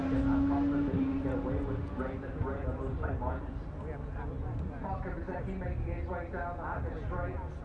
Silverstone Circuit, Towcester, UK - british motorcycle grand prix 2021 ... moto two ...
moto two free practice three ... copse corner ... olympus ls 14 integral mics ...
East Midlands, England, United Kingdom, 28 August 2021, 10:55